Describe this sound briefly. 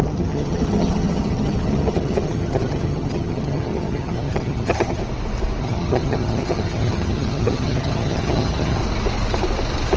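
Bicycle riding noise: steady wind rumble on the microphone and tyre noise, with scattered knocks and rattles from the bike going over bumps, and traffic passing.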